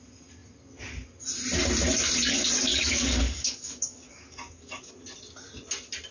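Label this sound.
water tap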